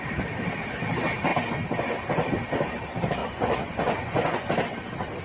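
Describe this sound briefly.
Passenger train running along the track, heard from inside the coach: a steady rumble with steady tones high up and scattered clacks of the wheels over rail joints.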